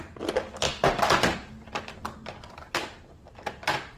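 Small clear plastic bead boxes clicking and knocking against each other and against the plastic storage case as they are fitted into its compartments: a quick run of clicks about a second in, then scattered single knocks.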